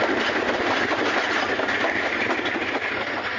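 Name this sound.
train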